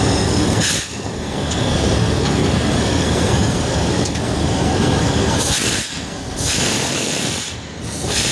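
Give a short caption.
Locomotive cab noise: a loud, steady mechanical rumble with hiss.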